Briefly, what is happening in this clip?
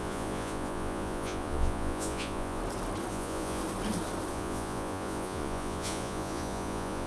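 Steady background noise with a low hum, and a few faint ticks.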